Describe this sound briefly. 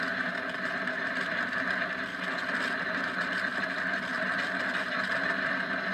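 Steady rolling noise of a gravity-powered downhill kart at speed, heard from on board: an even hum and roar that holds unchanged the whole time.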